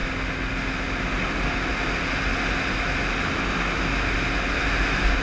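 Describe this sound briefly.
Wind rushing over the microphone on a moving Jawa 638 motorcycle, with its two-stroke twin engine running faintly underneath.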